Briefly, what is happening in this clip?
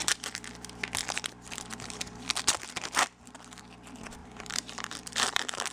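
Foil wrapper of a Bowman Chrome baseball card pack crinkling as it is torn open and the cards are pulled out, in three bunches of crackling.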